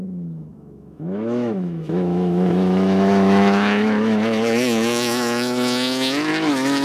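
Mitsubishi Pajero off-road race car's engine revving hard on a dirt course. Two short revs rise and fall, then the engine holds a steady note that climbs slowly under acceleration, with a brief wobble in pitch about six seconds in.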